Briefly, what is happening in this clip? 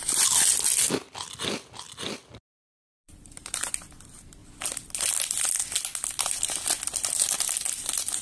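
Plastic biscuit wrapper crinkling as hands squeeze and turn the packet.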